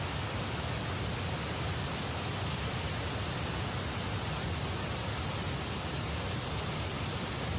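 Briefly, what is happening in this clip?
Large tiered waterfall: loud, steady rushing of falling water with a strong low rumble, unchanging throughout.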